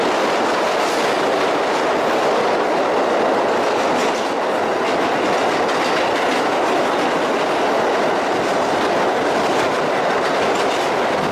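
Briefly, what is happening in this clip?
New York City subway 6 train running at speed through a tunnel, heard from inside the car: a steady loud rumble of wheels on rails with the clickety-clack of wheels passing over rail joints.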